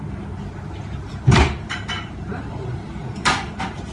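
Kitchen cupboard doors knocking as a plate is fetched: a loud, heavy knock about one and a half seconds in and a lighter one about two seconds later.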